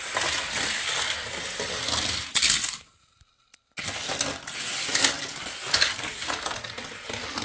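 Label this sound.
toy cars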